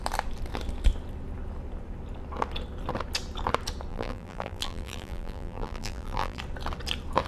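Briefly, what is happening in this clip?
A person biting and chewing duck thigh meat off the bone, with many short, irregular mouth clicks throughout.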